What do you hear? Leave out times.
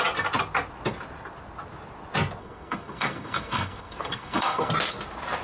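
Hand tools working on metal car suspension parts: a run of short, irregular scraping and clicking strokes.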